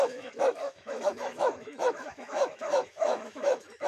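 A large, long-haired chained dog barking over and over in quick, loud barks, about three a second.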